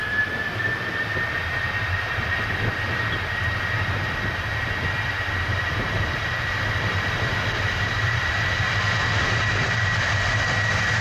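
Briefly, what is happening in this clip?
Boeing 737-800's twin CFM56-7B turbofan engines spooling up to takeoff thrust.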